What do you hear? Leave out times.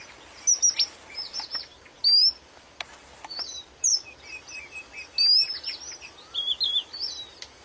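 Red avadavat (strawberry finch) calling.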